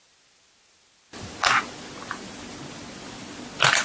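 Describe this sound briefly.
Spoon clinking and scraping against a small glass bowl while stirring cream and matcha powder into a paste.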